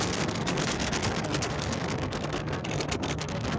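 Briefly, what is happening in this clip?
Cabin sound of a Honda S2000's four-cylinder engine with an aftermarket single exhaust and test pipe, heard from inside the car at track speed.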